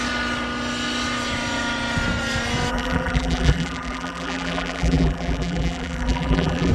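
Model helicopter flying an aerobatic loop: a steady engine and rotor whine whose pitch shifts as it comes through the manoeuvre. Gusts of low rumble come in from about halfway through.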